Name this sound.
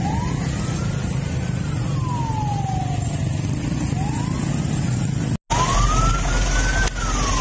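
siren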